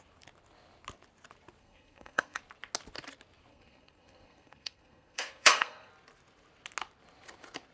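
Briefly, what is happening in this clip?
Magnets snapping onto the steel drum of a Pit Barrel smoker to cover its rod holes. Scattered small clicks with light handling rustle, and three louder metallic clanks that ring briefly.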